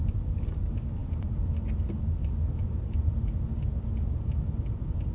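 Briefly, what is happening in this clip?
Steady low road and engine rumble of a car driving, heard from inside the cabin, with a few faint clicks and one sharp click.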